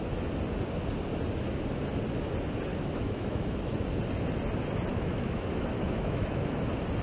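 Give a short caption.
Fast mountain creek cascading over boulders: a steady rush of white water.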